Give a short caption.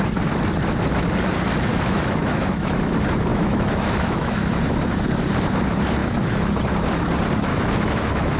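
A racing go-kart's engine drones steadily at speed, heard from on board, with air rushing over the camera microphone.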